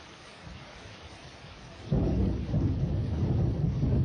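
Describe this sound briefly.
Steady rainfall.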